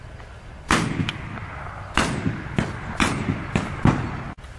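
Shotgun reports during a dove hunt: about six sharp shots in quick succession over some three seconds, four loud and two fainter, each with a trailing tail. The sound cuts off suddenly near the end.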